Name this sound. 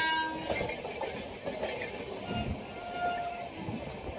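train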